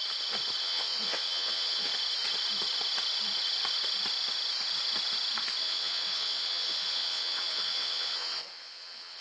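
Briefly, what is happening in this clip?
Insects chirring in one steady, high-pitched drone over a soft crackling hiss.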